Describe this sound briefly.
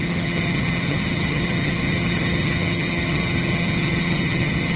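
Cessna 152's four-cylinder Lycoming engine and propeller droning steadily in cruise, heard from inside the cabin with a hiss of air over the airframe.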